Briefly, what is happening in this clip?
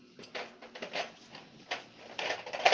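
Plastic toys being handled.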